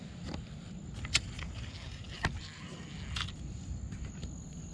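Night insects keep up a steady, high-pitched drone under a low rumble of handling noise on the microphone. A few sharp clicks and knocks come through, the loudest about a second and a half and two seconds in.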